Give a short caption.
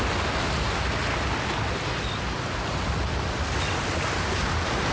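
Small, calm sea waves breaking and washing up a sandy beach.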